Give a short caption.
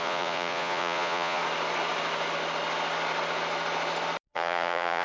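Diesel truck engine running steadily under road noise, heard from inside the cab.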